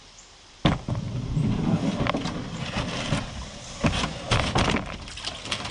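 Hollow knocks and a rumbling scrape from a plastic kayak hull being handled and moved, picked up by a camera mounted on the hull. A loud knock about a second in starts it, with further sharp knocks near the fourth and sixth seconds.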